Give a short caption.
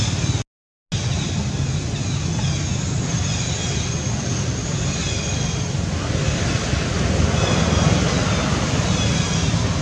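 Outdoor background noise.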